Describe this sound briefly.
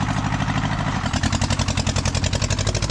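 Mitsubishi MT372 compact tractor's diesel engine running steadily while the tractor is driven.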